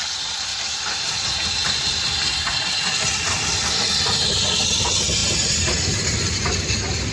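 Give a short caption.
BR Standard Class 4MT 2-6-4 tank locomotive 80151 steaming past close by, working a train with its exhaust and steam hiss.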